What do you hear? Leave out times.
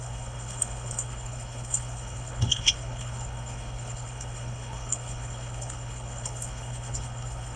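Computer mouse clicking: a few scattered single clicks.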